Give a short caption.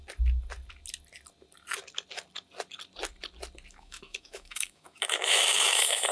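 Close-miked eating of snails in coconut sauce: meat sucked from the shells by mouth, with wet chewing and many small clicks. A few louder noisy bursts stand out.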